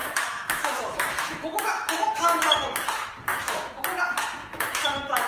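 Table tennis rally: a celluloid ball clicking off rubber paddles and bouncing on the table in a steady run of sharp ticks, a few a second, as the ball goes back and forth in a slow forehand-backhand counter drill.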